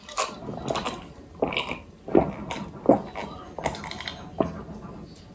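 A person drinking from a glass in long gulps: a series of faint swallowing sounds, roughly one every three-quarters of a second.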